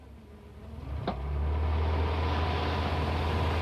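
Car engine of a taxi pulling away: it grows louder about a second in, just after a short click, then runs steadily with a low hum.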